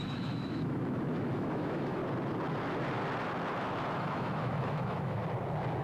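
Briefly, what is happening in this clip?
Jet engines of the Supermarine 508, a pair of Rolls-Royce Avon turbojets, running under power as the aircraft taxis and starts its take-off run. A high, steady jet whine over a deep roar grows louder.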